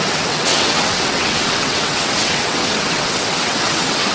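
A steady rushing hiss of background noise at an even level.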